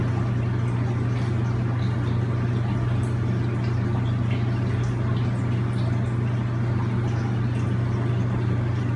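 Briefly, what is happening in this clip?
Steady low hum of background room noise, with faint, irregular small clicks of a tegu lizard eating chopped fruit from a plate.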